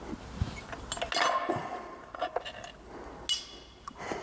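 Light metallic clinks and clicks of a steel clutch release fork and release bearing being handled and pulled off a gearbox's guide sleeve, against the aluminium bell housing. The sharpest clinks come about one and a half seconds in and again about three and a half seconds in.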